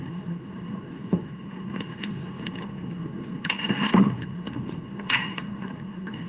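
An egg-dyeing tool and egg clicking and tapping against a plastic cup of egg dye: scattered light clicks, with two louder knocks at about three and a half and five seconds in.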